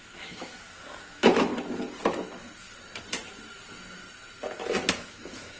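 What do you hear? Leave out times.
Spice tempering (cumin, coriander and red chilli frying in oil) in a grill pan on a gas burner. Scattered clicks and knocks of spice containers and the pan give way to two stretches of rasping crackle as the spices are worked in the hot pan.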